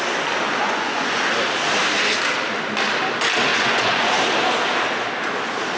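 Ice hockey game sound in a rink: a steady wash of noise with indistinct voices, broken by two sharp knocks about two and a half and three seconds in.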